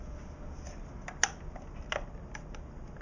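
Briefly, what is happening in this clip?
Small plastic clicks and taps from handling a white plastic plug-in power adapter.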